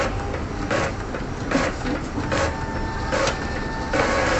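Epson L3110 all-in-one printer running a copy job: a regular mechanical stroke about every 0.8 seconds, with a steady thin whine joining about halfway through.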